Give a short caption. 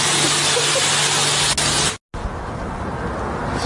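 A jet of water from a hose spraying against a glass sliding door.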